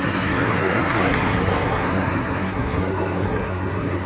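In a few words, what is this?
car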